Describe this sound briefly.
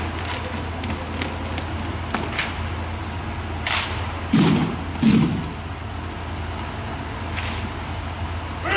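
Rifle drill handling: a string of sharp slaps and clicks as hands strike the rifles in unison.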